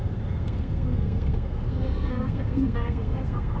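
Steady low rumble of a car's engine and tyres, heard from inside the cabin while driving, with faint voices about halfway through.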